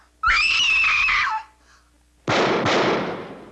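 A woman's scream, high and held for about a second, then a sudden loud bang about two and a half seconds in that dies away over roughly a second.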